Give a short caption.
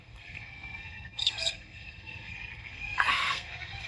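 Small birds chirping in the background.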